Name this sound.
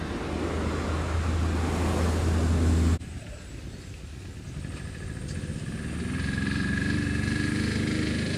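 vehicle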